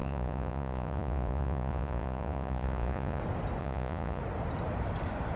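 Steady low rumble of distant road traffic, with a few faint, thin high whistles from about halfway on.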